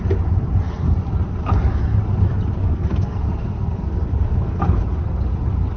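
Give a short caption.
A twin-engine boat's motors running steadily at low throttle, a low rumble.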